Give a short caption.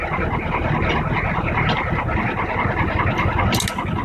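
1982 Chevrolet K5 Blazer's 6.2-litre V8 diesel idling steadily while it warms up after a cold start. A few sharp clicks or knocks stand out over it.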